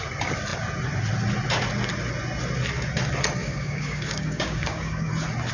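Indoor room tone: a steady low hum with scattered faint clicks and ticks, in step with someone walking while holding the phone.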